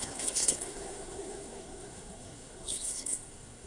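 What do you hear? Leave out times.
Water poured from a steel tumbler into a pot of masala-coated chicken.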